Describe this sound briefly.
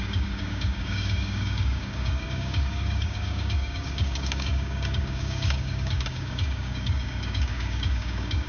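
Land Rover engine heard from inside the cab, a steady low rumble as the vehicle crawls along a rough, overgrown track.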